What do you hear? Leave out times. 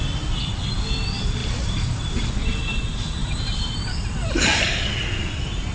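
Pondside insects and birds: a steady high insect drone with birds chirping in short rising calls.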